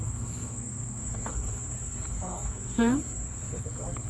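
Steady high-pitched drone of insects singing in the summer garden, unbroken throughout.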